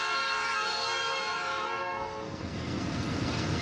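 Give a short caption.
Freight train horn on the lead GE B40-8 locomotive, sounded in three long blasts, the last one the longest, over the rumble of the passing locomotives.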